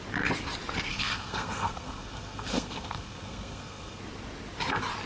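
Pages of a glossy photobook being turned by hand: short papery rustles and flicks, the loudest about half a second in and another near five seconds in, with quieter paper rustling between.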